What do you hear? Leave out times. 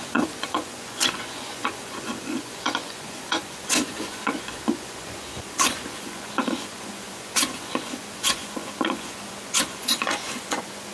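Zelite Infinity 10-inch chef's knife cutting through raw carrot and striking an end-grain wooden board.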